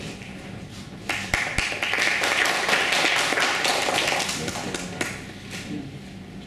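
Audience applauding, starting about a second in and dying away about four seconds later.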